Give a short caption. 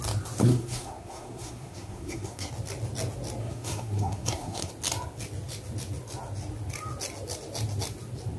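Fingernail raking along the teeth of a plastic comb held close to a microphone: fast, faint, dense ticking throughout.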